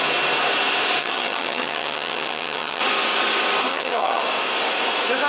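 Hyupshin Drill Master gantry CNC drilling machine cutting a large metal plate under coolant spray: a steady, loud hissing rush with a constant high whine.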